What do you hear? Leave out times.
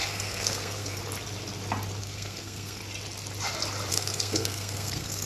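Moong dal pakoras deep-frying in hot oil.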